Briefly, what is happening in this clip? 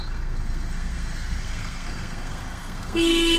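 Truck and car engines running with a steady low rumble of road traffic.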